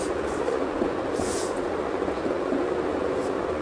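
Ballpoint pen writing on paper, with faint scratches and small ticks and one short scratchy hiss about one and a half seconds in, over a steady low background rumble.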